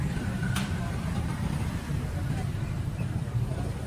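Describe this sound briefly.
Busy roadside food-stall din: a steady low engine rumble under background voices.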